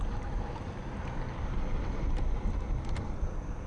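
Wind buffeting an action camera's microphone: a dense rushing rumble that rises and falls, with a few faint clicks in it.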